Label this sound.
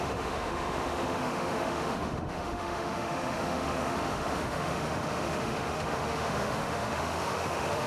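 truck engine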